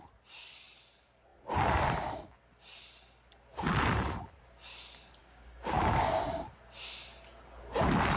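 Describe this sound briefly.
A man breathing hard through a set of push-ups, close to the microphone.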